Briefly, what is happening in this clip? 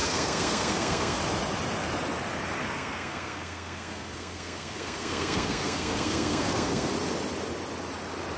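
Ocean surf breaking and washing up a cobble beach.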